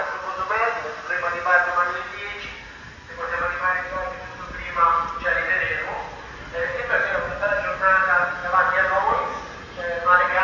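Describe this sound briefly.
A person talking almost continuously, with short pauses.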